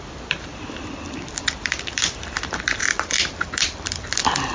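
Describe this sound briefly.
Snow crab leg shells cracking and snapping as they are broken apart by hand and bitten, with crunching and chewing. The sharp cracks come in two spells.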